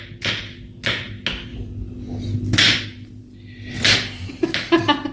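Kitchen knife cutting on a cutting board: four sharp strokes about half a second apart, then a few more irregular knocks, with light clinks near the end.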